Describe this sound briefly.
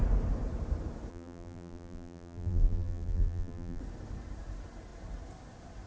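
Thunder rumbling in low rolls.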